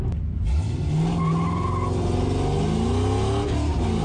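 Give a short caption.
Ford SN95 Mustang drift car's engine revving high, its pitch rising and falling as the car slides, with tyres screeching, heard from inside the cabin.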